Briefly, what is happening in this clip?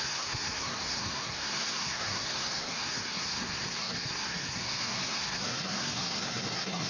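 Steady loud machinery noise: a hiss over a low drone.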